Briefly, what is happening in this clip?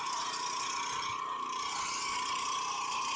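A 7 hp power weeder's engine runs loud and steady.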